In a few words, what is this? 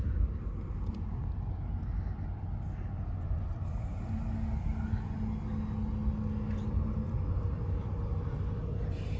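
diesel locomotive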